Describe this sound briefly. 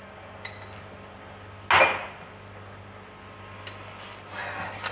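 Kitchenware handled on a counter.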